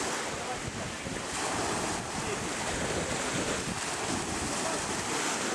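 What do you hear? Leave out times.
Sea waves washing and churning with a steady rush of wind buffeting the microphone; faint voices in the background.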